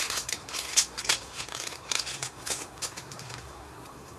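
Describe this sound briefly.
Foil booster-pack wrapper being torn open and crinkled by hand.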